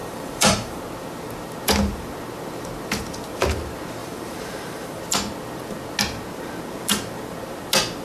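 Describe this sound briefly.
Clear jelly slime pressed and poked with a fingertip, giving a dozen or so sharp little pops and clicks at uneven intervals as it sticks and unsticks and trapped air bursts.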